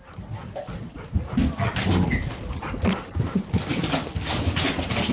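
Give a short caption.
A puppy and an older dog play-fighting, with constant scuffling of paws and bodies on carpet. Two short dog vocal outbursts stand out.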